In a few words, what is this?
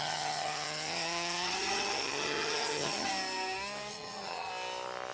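RC helicopter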